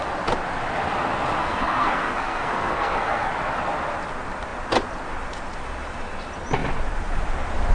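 Renault Megane E-Tech being unlocked with its key card: a few short, sharp clicks from the car over a steady outdoor hiss. A low rumble comes in about six and a half seconds in.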